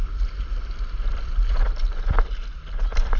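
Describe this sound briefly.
Wind rumbling on the microphone over the steady rush of sea water.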